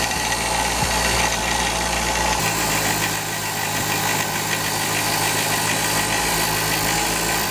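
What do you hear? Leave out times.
Shop power tools running: a bench grinder's spinning wheel grinding a steel ferrule, and a belt grinder working a wooden tool handle turned on a drill. The steady motor whir changes abruptly a few times.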